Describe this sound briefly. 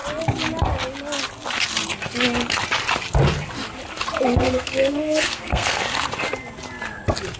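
A motorcycle engine passing close by.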